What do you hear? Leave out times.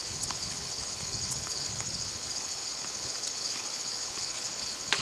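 Tennis rally: a few sharp knocks of the ball off racket strings and court.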